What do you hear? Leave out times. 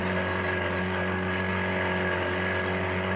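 Small outboard motor running steadily with an even hum as the boat moves along.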